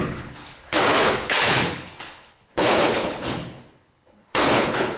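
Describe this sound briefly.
A door panel being smashed through with repeated blows.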